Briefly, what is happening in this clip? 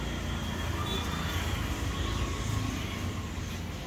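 Steady low rumble of road traffic passing the open shopfront.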